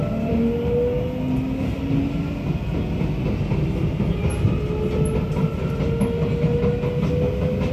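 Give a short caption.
Kawasaki Nippon Sharyo C751B metro train heard from inside the car as it accelerates: traction motor whine in several tones rising slowly in pitch over a steady wheel-and-rail rumble. The rumble is broken by scattered knocks from wheels worn flat.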